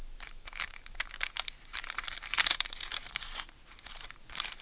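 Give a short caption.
Thin clear bags of small paper cut-outs crinkling and rustling in the hands, with the paper pieces rustling as they are pulled out and sorted. The crackling comes in irregular flurries.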